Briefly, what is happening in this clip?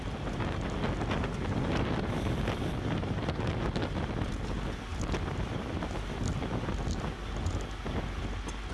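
Steady loud wind rush on a bicycle-mounted action camera's microphone at racing speed, with a few short clicks scattered through it.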